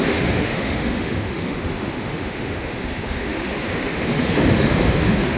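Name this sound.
ocean waves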